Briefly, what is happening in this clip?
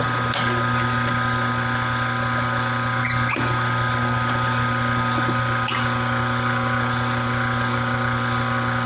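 Horizontal slow (masticating) juicer's motor running with a steady hum.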